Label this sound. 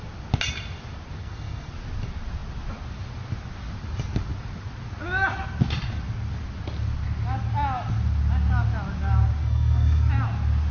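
players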